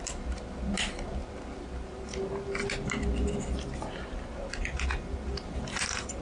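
Light, scattered clicks and taps of a Novritsch SSP-1 airsoft pistol being stripped by hand, its slide and recoil spring guide coming apart, with a quick cluster of clicks near the end.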